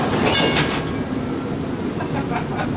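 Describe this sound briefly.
1944 Pullman-Standard PCC streetcar running on its rails, heard from inside the car.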